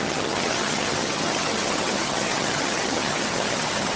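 Creek water rushing over rocks and a small waterfall: a loud, steady rush of white water.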